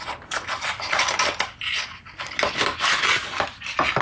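Plastic packaging crinkling and clicking in short, irregular crackles while an NVMe SSD is handled.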